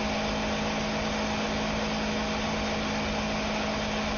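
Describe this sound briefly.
Kawasaki Versys 650's parallel-twin engine running at a steady cruising speed, one even note that holds without revving or shifting, over a constant hiss of wind and road noise.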